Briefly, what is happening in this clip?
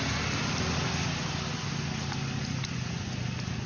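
A steady low mechanical hum, like a running motor, with a few faint clicks over it.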